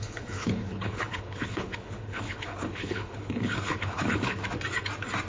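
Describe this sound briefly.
Bread dough with some rye flour being kneaded by hand in a stainless steel bowl: irregular scraping, rubbing and squelching of the dough and fingers against the steel, with many short scrapes and clicks.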